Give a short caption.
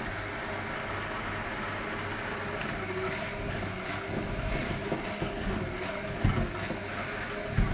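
Electric hand mixer running steadily, its beaters churning a thick, stiff flour dough in a bowl.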